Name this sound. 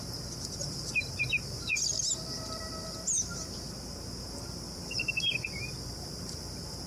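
birds and insects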